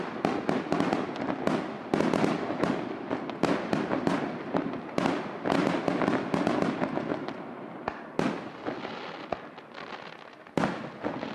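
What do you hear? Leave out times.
Aerial firework shells bursting.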